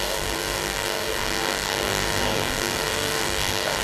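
Steady electrical hum with a layer of hiss, unchanging throughout: the mains-type hum of the recording setup between spoken lines.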